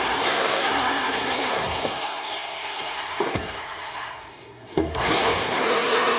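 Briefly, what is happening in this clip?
Corded jigsaw cutting through plywood subfloor.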